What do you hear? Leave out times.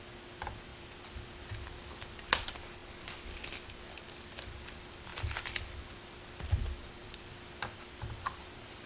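Light clicks, taps and rustles of disposable wooden chopsticks and food packaging being handled at a table.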